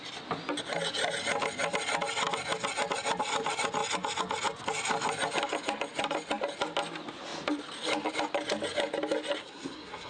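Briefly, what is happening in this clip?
Machete blade scraping the green skin off a thick bamboo pole in quick repeated strokes.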